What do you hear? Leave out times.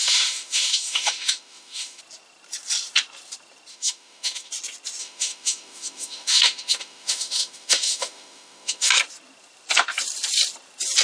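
Book-page paper petals rustling and crinkling in irregular bursts as they are handled, glued and folded by hand.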